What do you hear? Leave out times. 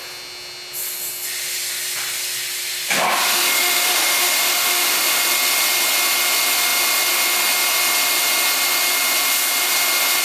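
Hydraulic power unit of a 50-ton four-post press, driven by a 30 hp motor, running.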